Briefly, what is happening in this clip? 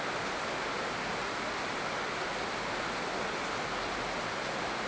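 Heavy rain pouring steadily, a constant even rushing hiss.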